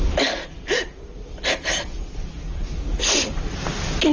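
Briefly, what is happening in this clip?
A woman crying.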